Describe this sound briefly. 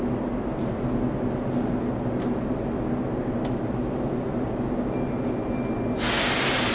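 Keihan electric train pulling out of an underground station after its doors close.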